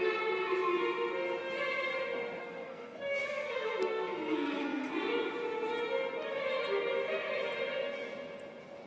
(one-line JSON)
{"title": "Kreuzberg, Berlin, Deutschland - Zwischengeschoss mezzanine Moritzplatz", "date": "2017-06-06 14:30:00", "description": "Technically, this is not a good recording: I had a crackling paper bag in my arm, just an iphone to record and no headphones. The wind of the subway blows into the microphone, but it shows well the atmosphere of the Berlin intermediate worlds.\nUnder the Moritzplatz is a flat round intermediate floor with four entrances and exits, which serves as a pedestrian underpass and subway entrance. I walk around without a goal. A woman with a heavy shopping basket crosses the hall, quietly booming. I accompany her a little. Her murmuring singing overlaps with the clarinet. The clarinetist sits near the subway entrance leaned at a column and plays whenever people appear - in between, he pauses. Sometimes very long pauses (in this recording the breaks are very short). He always plays the same riffs. The reverb is impressive. Few people go and come from all directions. Only when a subway arrives the hall suddenly is full. Almost nobody stops here - there is nothing else to do but exit.", "latitude": "52.50", "longitude": "13.41", "altitude": "34", "timezone": "Europe/Berlin"}